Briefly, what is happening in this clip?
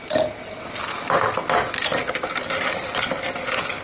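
Refined sugar cubes tipped by hand from a cut-glass bowl into a glass jar, clicking and clinking against the glass and the cut-glass bowl in irregular bursts.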